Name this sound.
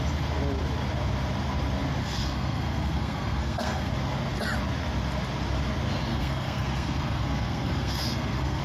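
hum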